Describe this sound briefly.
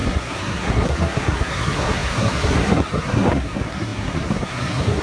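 Tuk-tuk driving through city traffic: steady engine and road rumble from the open three-wheeler, with wind buffeting the phone microphone.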